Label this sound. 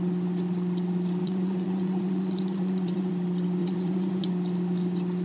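handling clicks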